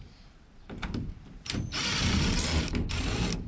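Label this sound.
cordless drill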